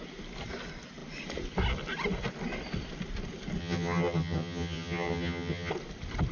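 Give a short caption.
Kayak on the water with a spray deck being fitted over the cockpit: scattered knocks and bumps against the hull and coaming over small water noises, with no speech.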